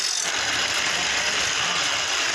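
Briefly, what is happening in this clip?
A knife blade being ground against the spinning stone of a foot-pedalled grinding wheel: a continuous rasping hiss of steel on stone that shifts in strength, with the clatter of the machine's chain and belt drive.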